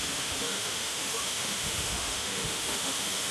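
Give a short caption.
Steady, loud hiss of a compressed-air spray nozzle blasting grout onto a rock face.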